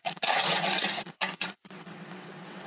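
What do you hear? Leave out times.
Foil wrapper of a trading card pack crinkling as it is torn open, with a run of light clicks and rustles from cards being handled.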